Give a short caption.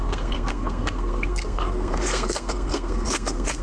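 Close-miked chewing of shrimp topped with fish roe and cilantro: a dense run of wet clicks and crackles, over a steady low hum.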